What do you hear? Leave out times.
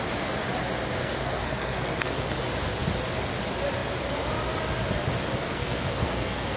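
Torrential hurricane rain pouring steadily onto a paved parking lot.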